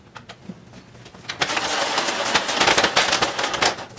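Metal stepladder being moved: a loud rattling, scraping clatter that starts about one and a half seconds in and stops just before the end.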